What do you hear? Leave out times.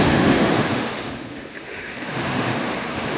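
Small waves breaking and washing up a sandy beach.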